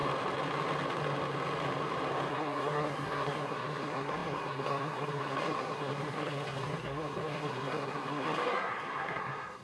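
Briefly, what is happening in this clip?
Jeweller's blowpipe torch burning with an intense flame.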